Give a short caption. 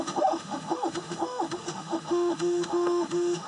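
Haribo 3030 3D printer printing, fitted with Drylin bearings, a Noctua fan and TPU stepper-motor dampeners: its stepper motors hum in steady tones over the fans.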